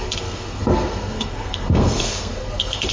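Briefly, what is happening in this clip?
Stainless steel garlic press crushing garlic cloves.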